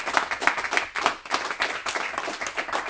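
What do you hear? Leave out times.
A small audience applauding.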